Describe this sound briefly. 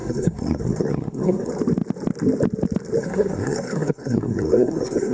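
Underwater noise picked up by a camera: a steady low rush of water with a dense, irregular crackle of sharp clicks.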